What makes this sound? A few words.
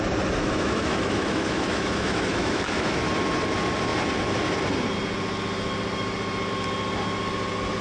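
truck engine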